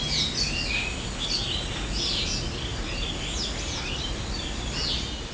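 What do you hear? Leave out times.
Small birds chirping and twittering in the background, many short calls throughout, over a low steady rumble.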